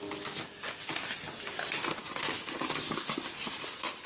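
A folded paper note being unfolded by hand: crisp paper crinkling and rustling, with sharper crackles about two and a half and four seconds in.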